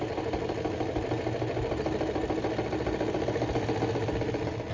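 Bourbouze-type electromagnetic motor running steadily on direct current at about 2.5 amps, its electromagnets and contact linkage clattering rapidly as the flywheel turns. The sound drops away just before the end.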